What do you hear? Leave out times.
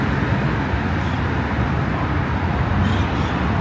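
Road traffic noise.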